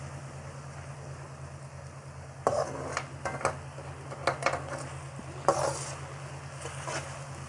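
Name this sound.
spatula stirring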